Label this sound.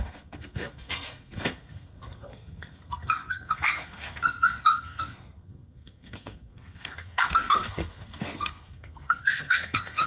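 dog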